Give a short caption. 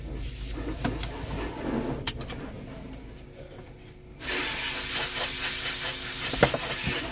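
Peco car-wash tunnel heard from inside the car's cabin: water and soap spray hiss against the windshield and body in waves, over a steady low rumble of the tunnel machinery.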